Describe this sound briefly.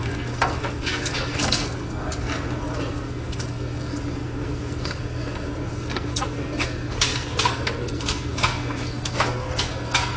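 Engine hoist lifting a small-block V8 out of a truck's engine bay: a quick run of metallic clicks and clinks from the hoist's jack and the lifting chain, with a few heavier knocks, over a steady low hum.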